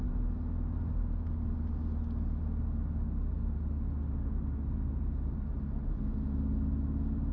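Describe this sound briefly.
A BMW roadster driving on the road: a steady engine drone over heavy road and wind rumble.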